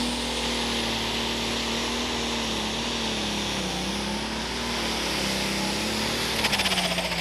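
Super stock pulling tractor's turbocharged engine running hard against the sled, with a high whine over a steady engine note. About six seconds in it launches with a short rapid pulsing burst, and the engine note and whine drop as the tractor takes the load.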